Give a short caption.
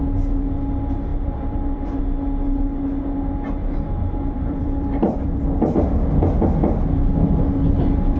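Long-distance passenger train running along the track, heard from inside the carriage.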